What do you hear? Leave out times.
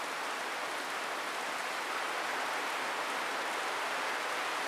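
Steady rain falling, a continuous even hiss that holds the same level throughout.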